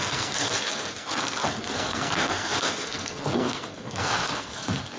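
Plastic packaging bags rustling and crinkling in irregular bursts as packages are rummaged through.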